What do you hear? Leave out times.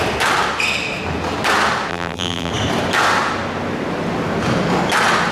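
A squash rally in a glass-walled court.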